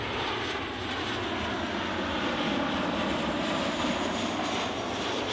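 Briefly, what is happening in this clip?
Airliner passing by.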